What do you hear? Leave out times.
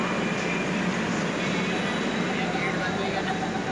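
Steady noise inside a metro train coach standing at a platform.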